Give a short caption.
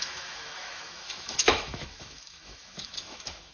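A Labrador puppy mouthing, tugging and pawing at a knotted cotton tea towel on a padded fabric dog bed: scattered rustles and soft clicks.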